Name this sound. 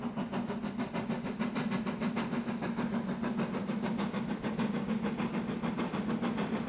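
steam locomotive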